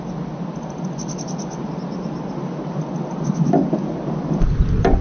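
Runs of rapid, high-pitched chirps from a small bird, repeated twice. A couple of sharp knocks and wind rumble near the end.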